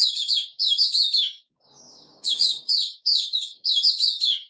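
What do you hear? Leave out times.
Small caged songbird singing in runs of rapid, high-pitched chirps.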